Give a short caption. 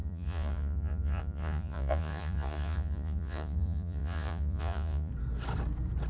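Small 1/24-scale RC crawler climbing over rocks: irregular scrapes and crackles of its tyres on stone and dry leaves, over a steady low hum.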